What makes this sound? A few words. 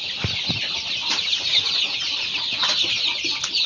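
chicks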